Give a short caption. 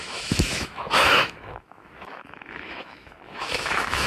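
Gloved hands and winter clothing rubbing and scraping on wet ice at an ice-fishing hole.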